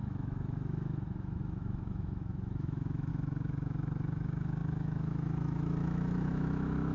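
Geon Scrambler 250's single-cylinder engine running under way, its pitch rising gradually through the middle as the motorcycle speeds up, then holding steady near the end.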